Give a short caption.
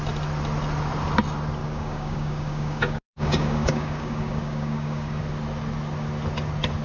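A steady mechanical hum with scattered clicks and knocks.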